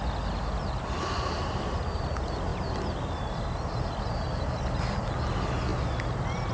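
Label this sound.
bird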